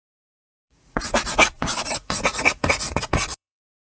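Chalk writing on a blackboard: a quick run of about eight short scratching strokes, starting about a second in and stopping about half a second before the end.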